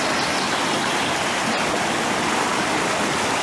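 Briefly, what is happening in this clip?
Mountain stream rushing, a dense, steady water noise that grows gradually louder.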